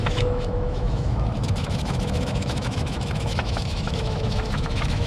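Light crinkling and ticking of a folded sheet of paper handled and tapped by hand as corn pollen is shaken from it onto the silks, over a steady low rumble and a faint steady hum.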